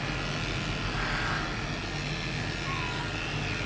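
Electric dog grooming clipper running with a steady motor hum as it shaves fur around a dog's tail and rear.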